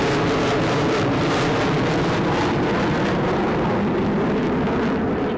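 Very loud jet roar from an F/A-18 fighter's twin engines flying overhead. The high hiss dies down near the end.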